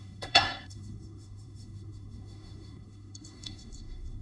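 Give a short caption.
Gloved hands handling a raw chicken breast on a wooden cutting board: soft taps, rubs and knocks.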